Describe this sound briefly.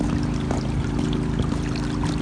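Pumped-out pond water trickling down a grass ditch, under a steady low hum, with scattered footsteps.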